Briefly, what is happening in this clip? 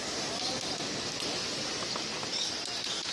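Hard clam and oyster shells clicking against each other as they are picked out of a heap and handled.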